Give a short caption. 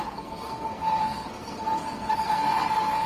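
Cutting tool on a vertical turret lathe squealing against the turning metal workpiece: a steady high-pitched squeal that wavers in loudness and breaks off briefly now and then, over the grinding noise of the machine.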